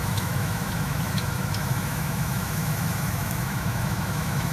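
Okra-shrimp balls deep-frying in a pan of oil, a soft sizzle with scattered small crackles over a steady low hum. A single sharp click right at the start.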